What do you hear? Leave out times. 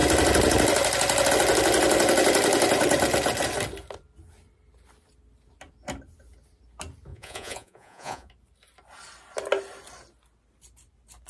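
1934 Osann 177-1 darning machine (the Singer 177-2 design), motor-driven, running at speed with a fast, even stitching rhythm.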